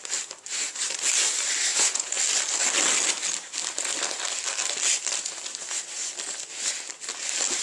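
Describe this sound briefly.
Wrapping paper crinkling and ripping as a small dog tears open a present with its mouth and paws, in uneven rustles with louder rips now and then.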